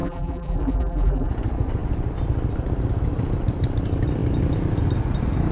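Honda CB150X's single-cylinder engine running at low speed in traffic, heard from the rider's position with heavy wind and road rumble. A faint rapid high ticking comes in during the second half.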